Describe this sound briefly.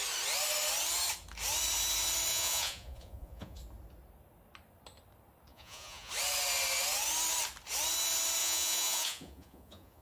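Cordless pistol drill power-tapping threads into small aluminium parts.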